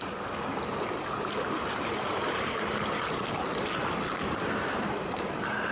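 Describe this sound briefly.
Water lapping and trickling against the boat and the rocks, a steady low wash, with a few scattered small clicks and knocks.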